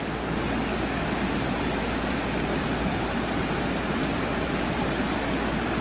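Steady rush of water pouring over a low weir below a dam, with a low rumble underneath.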